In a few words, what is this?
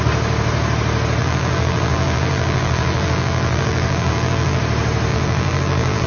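hydraulic machine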